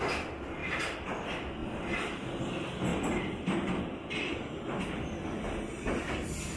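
St Petersburg Metro train running between stations, heard from inside the carriage: a steady rumble of wheels on the rails with irregular clacks. A faint high wheel squeal comes in near the end.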